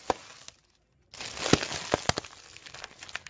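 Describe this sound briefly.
A car tyre rolling over and crushing brittle objects: a series of separate bursts of sharp cracks, snaps and crunches of breaking plastic and glass, with pauses between them.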